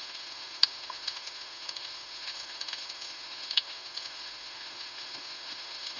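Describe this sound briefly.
Underwater reef ambience heard through a camera housing: a steady hiss with many scattered faint crackling clicks and a thin steady high tone.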